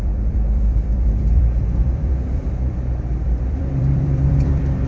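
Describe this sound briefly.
Steady low rumble of engine and road noise heard from inside a moving car's cabin.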